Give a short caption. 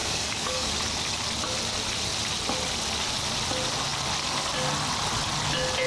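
Food frying in a wok over a gas burner: a steady sizzling hiss as it is stirred.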